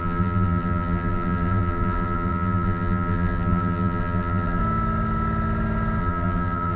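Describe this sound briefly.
Kubota B2650 compact tractor's three-cylinder diesel running at a steady speed.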